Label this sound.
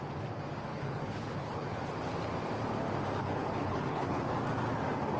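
traffic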